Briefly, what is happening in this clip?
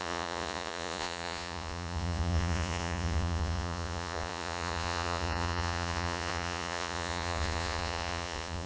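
Ocean surf breaking and washing up the beach in long surges, with strong wind buffeting the microphone and giving a heavy low rumble.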